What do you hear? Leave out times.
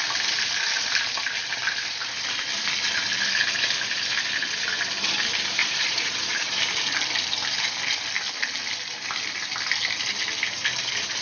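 Pieces of koduva (Asian seabass) deep-frying in hot oil, a steady crackling sizzle of fish that is fried through on both sides and being lifted out one by one.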